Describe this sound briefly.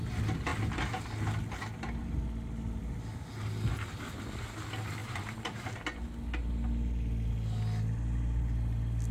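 Kubota KX41-3V mini excavator's diesel engine running while its boom and arm are worked.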